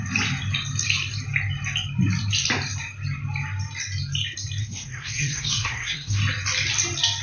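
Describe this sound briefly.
Water running from a bathroom sink tap onto hands and into a ceramic basin, splashing as the hands are rubbed together under the stream during handwashing.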